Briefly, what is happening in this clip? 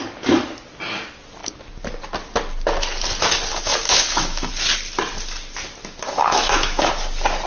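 Hands handling and opening a cardboard trading-card box (2020 Topps UFC Striking Signatures): scattered rustling, scraping and small clicks of cardboard and paper as the box is turned over, its flap opened and the paper insert pulled back.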